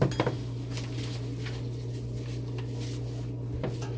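Light clinks and knocks of utensils against a stainless steel pot of soap oils and lye solution: a silicone spatula stirring and a stick blender's metal head being lowered in, ready to blend. Two sharp clicks come just after the start, with fainter ticks later over a low steady hum.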